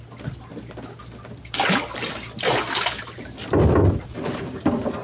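Water splashing and sloshing in a few short bursts, the loudest about three and a half seconds in.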